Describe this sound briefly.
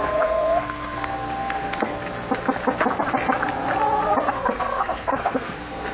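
A flock of backyard hens clucking, in quick runs of short clucks.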